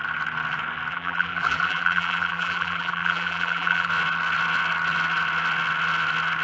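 Vehicle engine running steadily at road speed, heard on board with steady wind and road rush. It grows louder about one and a half seconds in and stays there.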